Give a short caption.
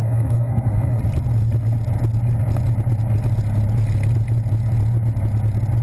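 Steady, loud low rumble of a bicycle ride heard through a handlebar-mounted GoPro: tyre and road vibration coming up through the handlebars, mixed with wind on the camera.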